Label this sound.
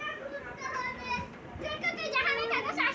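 children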